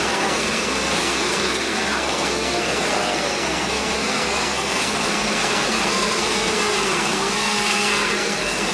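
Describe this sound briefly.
Chainsaw engines running and revving, their pitch rising and falling again and again.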